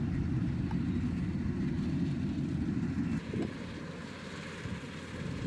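Kubota DC-105X combine harvester's diesel engine and threshing machinery running as it cuts rice, a steady low rumble. About halfway through, the sound drops a little and turns gusty, with wind buffeting the microphone.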